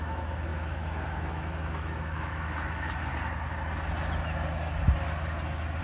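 A motorcycle engine running steadily at low speed along a rough dirt road, its low hum mixed with road and wind noise, with a single thump about four and a half seconds in.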